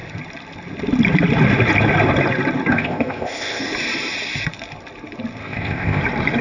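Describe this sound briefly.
Scuba diver breathing through a regulator underwater.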